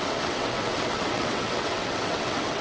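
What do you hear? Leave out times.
Water rushing and churning over a canal spillway, a loud, steady noise.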